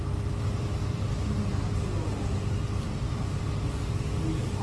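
Steady low rumble of restaurant room noise with a thin constant hum, and faint distant voices now and then.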